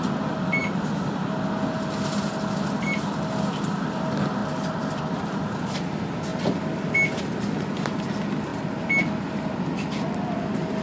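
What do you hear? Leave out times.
Inside a city route bus: the engine and drivetrain run with a steady hum, a tone that comes and goes, and small rattles and clicks.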